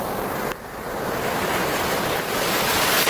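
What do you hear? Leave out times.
Ocean surf breaking and foaming right at the microphone.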